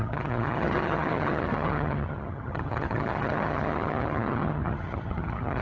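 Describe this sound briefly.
Fireworks display going off in a dense barrage.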